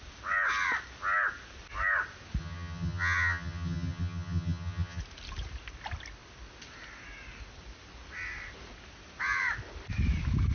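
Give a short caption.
Crows cawing.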